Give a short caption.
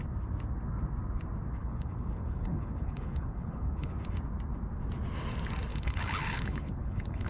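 Light, irregular mechanical clicks over a steady low rumble of wind on the microphone.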